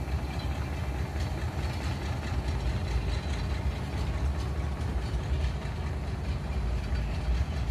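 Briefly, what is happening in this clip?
Sri Lanka Railways Class M8 diesel-electric locomotive passing close under power.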